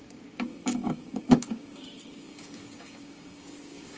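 A few short clicks and knocks in the first two seconds, the loudest about one and a half seconds in, from the dissolved oxygen probe's plugs being pushed into the meter's sockets.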